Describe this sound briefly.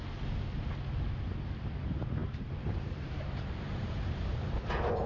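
Steady low drone of a stern trawler's engine and deck machinery, with wind buffeting the microphone. Short wavering calls or voices come and go over it.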